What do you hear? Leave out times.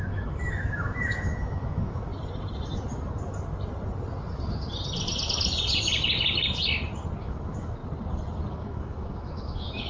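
Birds chirping now and then with short falling calls.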